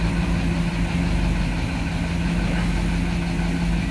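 Toyota Sequoia V8 idling steadily, a low even hum heard from inside the cab. Its cylinder 2 misfire has been repaired with a new ignition coil.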